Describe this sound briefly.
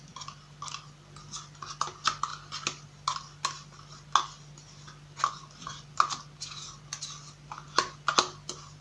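A spoon clinking and scraping as thick yogurt is spooned into a ceramic bowl.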